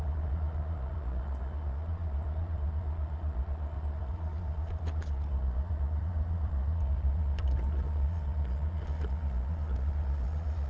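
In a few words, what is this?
locomotive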